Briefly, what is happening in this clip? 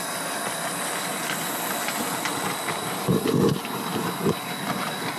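HO-scale Trainorama S class model diesel locomotives running on layout track, their motors and freshly replaced axle gears (the old ones had split) whirring quietly, with light clicking of wheels over rail joints.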